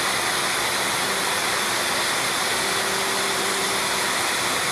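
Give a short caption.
MPCNC router spindle running at speed with a small bit milling into MDF: a steady high whine and hiss.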